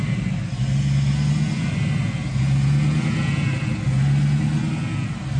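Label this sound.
car engine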